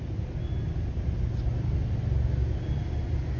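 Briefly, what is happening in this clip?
Steady low outdoor rumble.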